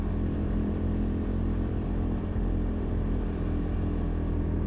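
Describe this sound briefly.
An engine running steadily.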